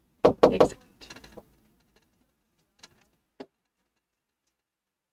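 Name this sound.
touchscreen taps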